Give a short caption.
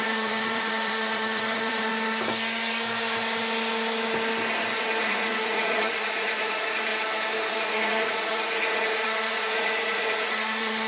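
Ryobi random orbital palm sander running steadily, its pad sanding blue paint off a steel double-bit axe head. A steady motor hum under the rasp of the sanding disc.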